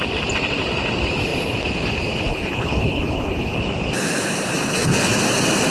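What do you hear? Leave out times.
Wind noise on the microphone, a steady rumbling hiss.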